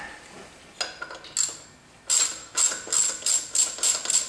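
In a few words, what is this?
ratchet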